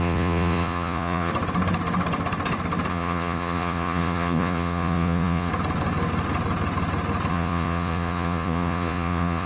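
Diesel tractor engines running steadily, among them an old Swaraj 855's three-cylinder diesel, hitched to a trolley loaded with bricks in deep mud. The sound changes character about a second in.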